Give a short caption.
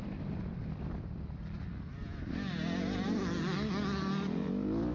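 Dirt bike engine heard from the bike itself, revving up and falling off again and again as the rider accelerates, shifts and backs off over rough ground.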